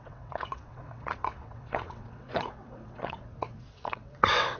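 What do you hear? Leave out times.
Close-miked gulping and swallowing as milk is drunk from a glass: a run of short wet clicks and gulps.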